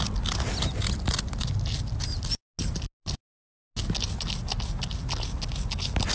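North American porcupine chewing hard food close to the microphone: a fast, irregular run of crisp crunches. The sound cuts out completely for about a second and a half, a little under two and a half seconds in.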